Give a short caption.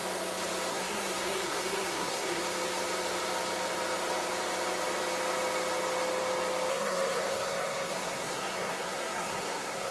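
Ventrac 4500 articulating tractor's engine running steadily while its HB580 power broom's brush spins against the ground, sweeping with a steady brushing hiss.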